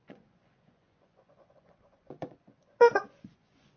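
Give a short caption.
Small clicks and taps of plastic toys and cloth being handled.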